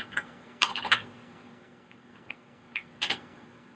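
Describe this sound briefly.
Typing on a computer keyboard.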